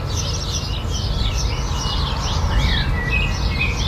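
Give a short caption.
Many small birds chirping and twittering over a steady low rumble.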